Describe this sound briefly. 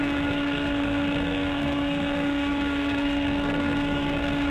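Radio-controlled model airplane's motor and propeller, heard from the onboard camera. The pitch rises as the throttle opens, holds.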